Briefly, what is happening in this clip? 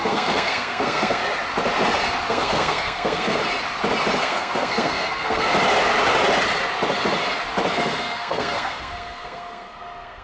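JR Freight EF210 electric locomotive and its container wagons passing close at speed.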